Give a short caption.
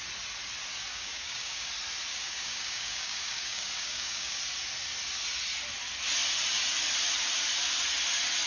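Steam locomotive 3642 blowing off steam with a steady hiss.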